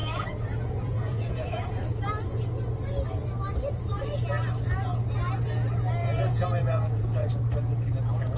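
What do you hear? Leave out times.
Sydney Metro train running through a tunnel: a steady, loud low drone from the train and its wheels on the rails, with indistinct passenger chatter over it.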